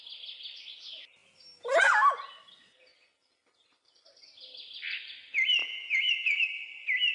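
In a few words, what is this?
songbird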